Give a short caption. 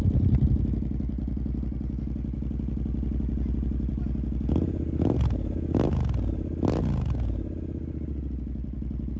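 Triumph Scrambler 1200 XC's 1200 cc parallel-twin engine running through a TEC exhaust with its baffle removed, just after starting.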